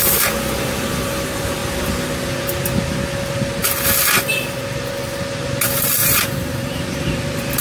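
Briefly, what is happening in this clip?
Electric arc welding on a truck's exhaust pipe.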